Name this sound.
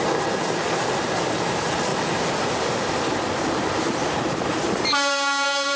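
train horn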